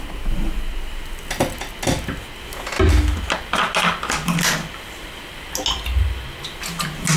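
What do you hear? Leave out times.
Irregular computer keyboard keystrokes and mouse clicks.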